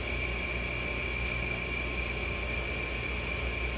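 Steady background noise: a low hum with a faint high-pitched whine and a light hiss, with no distinct events.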